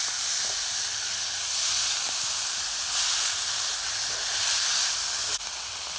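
Chopped sweet peppers, onion and tomato sizzling in butter in a cast-iron pot while being stirred with a spatula. The sizzle gets louder about a third of half a second in and drops back about five and a half seconds in.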